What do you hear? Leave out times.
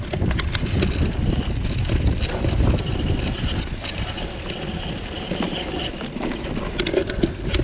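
Mountain bike riding over a rough, leaf-covered dirt trail: a continuous low rumble from tyres and wind on the microphone, swelling and easing, with scattered clicks and rattles from the bike.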